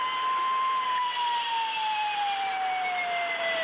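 Police siren wailing as a car pulls away: one slow wail that rises, sinks gradually over several seconds, and starts climbing again near the end.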